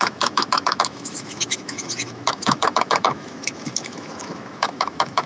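An adhesive glue pen being primed: three quick runs of sharp clicks as its tip is pumped repeatedly to get the adhesive flowing.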